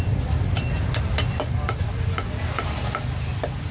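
Meat cleaver chopping roast duck on a thick round wooden chopping block: about ten sharp knocks at an uneven pace, over a steady low rumble.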